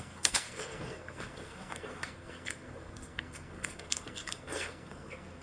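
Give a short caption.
A man eating noodles close to the microphone: wet chewing, slurps and lip smacks with a few sharp clicks.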